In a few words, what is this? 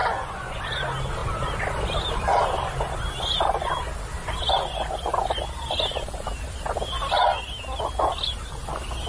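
crane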